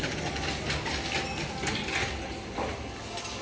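Metal shopping trolley being pushed over a tiled floor: its wheels rumble and its wire basket rattles continuously.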